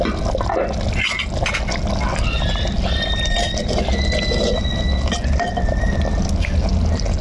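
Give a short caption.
Chicken curry boiling in an open clay pot over a wood fire, a steady bubbling with many small pops and crackles.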